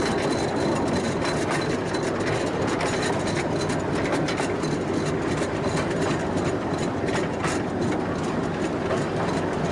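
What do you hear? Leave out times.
Small narrow-gauge zoo train running steadily along its track: a continuous rumble of wheels on rail with many small rapid clicks.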